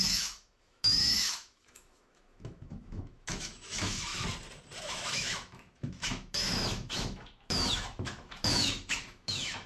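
Cordless drill run in short trigger bursts, setting quarter-inch lag bolts through the bulkhead into the boat's wooden frame. Two quick spins come first, then a string of stop-start bursts, the motor's whine sagging in pitch in several of them as it loads up.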